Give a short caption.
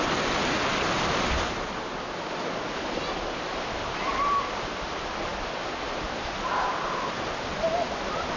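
Fast, shallow creek water rushing and churning through a narrow sandstone slot canyon: a steady loud noise of running water.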